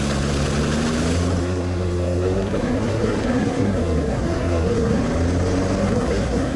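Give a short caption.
Sherp all-terrain vehicle's diesel engine running under load as it drives over rough forest ground, its engine speed rising and falling.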